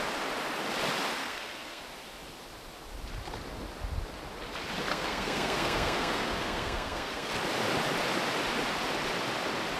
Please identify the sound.
Soundscapes > Nature
SeaShore Wave 2
nature, sea, seashore